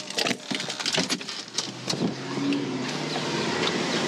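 A quick run of clicks and knocks from getting out of a parked car, then a steady rush of outdoor street noise from about two seconds in.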